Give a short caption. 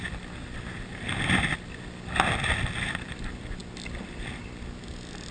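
Steady rush of shallow river water flowing past a wading angler.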